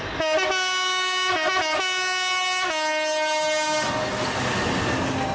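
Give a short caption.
A Freightliner Class 66 diesel locomotive runs toward the listener hauling a container train, its engine rumbling steadily.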